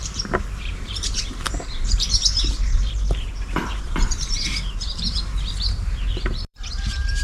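Small songbirds chirping and twittering, with a few soft ticks of a knife cutting potatoes.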